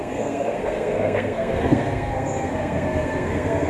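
Vehicle engines running on a petrol station forecourt: a steady low rumble, with a pulsing engine note growing louder near the end.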